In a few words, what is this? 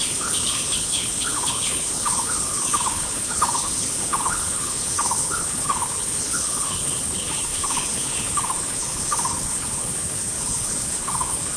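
birds and insects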